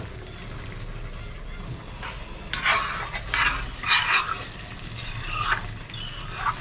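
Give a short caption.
A steel ladle stirring and scraping a thick, frying masala with potato pieces around a stainless steel kadai, over a low sizzle. The masala is stirred constantly so the cashew-thickened paste does not catch on the bottom.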